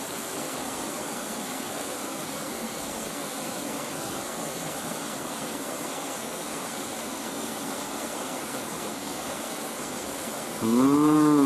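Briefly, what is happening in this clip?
Steady rush of a tall, three-tiered waterfall coming down with strong force.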